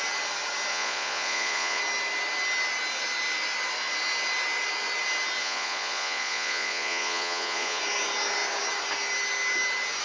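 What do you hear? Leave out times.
Handheld electric heat gun running continuously, its fan blowing hot air with a steady high whine as it shrinks plastic shrink-wrap film around a gift basket.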